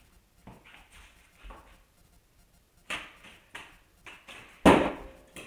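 A quiet stretch, then a series of sharp knocks and clacks in a small bare room, starting about three seconds in; the loudest comes about five seconds in, as someone moves right up to the camera.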